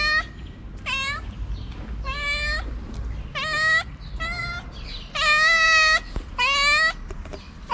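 Calico cat meowing repeatedly, about eight separate meows roughly a second apart, some short and two longer ones around the middle. It is a stray cat asking for food and attention.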